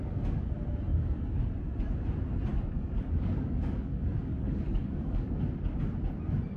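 A train crossing a steel truss railway bridge overhead, heard from beneath as a deep, steady rumble with a few sharp clicks of wheels over the rail joints.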